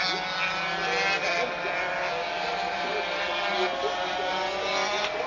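Several 125cc two-stroke single-cylinder Grand Prix motorcycles passing at high revs, their high-pitched engine notes overlapping.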